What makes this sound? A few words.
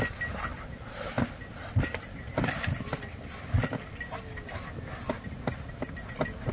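thumps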